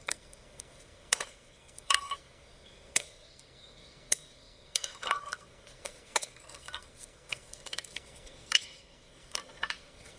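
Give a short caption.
Broad-bladed hatchet splitting kindling on a wooden chopping block.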